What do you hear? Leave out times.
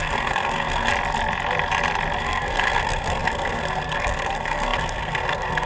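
Steady traffic and road noise heard from a moving recumbent trike.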